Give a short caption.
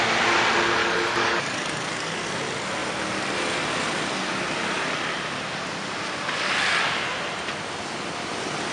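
Street traffic.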